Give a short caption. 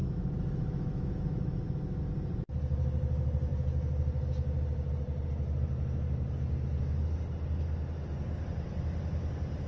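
A longliner's inboard diesel engine running steadily under way, a constant low drone heard from inside the wheelhouse.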